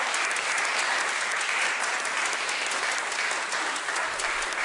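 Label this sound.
audience applause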